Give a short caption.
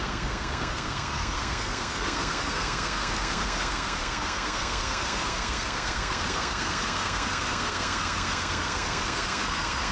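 Swollen river in flood, water rushing steadily as an even noise with a low rumble under it.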